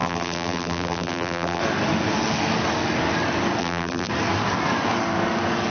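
A field of enduro stock cars racing as a pack, many engines running at once, with several engine notes rising and falling over one another.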